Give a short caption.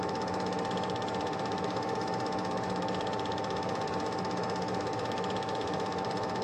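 Super 8 film projector running.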